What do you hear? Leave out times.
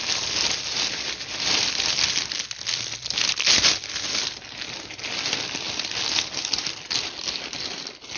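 Plastic poly mailer bag crinkling and rustling close to the microphone as it is handled and opened.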